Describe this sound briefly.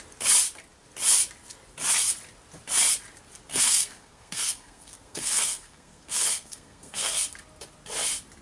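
Stiff-bristled push broom sweeping loose soil across concrete paving slabs.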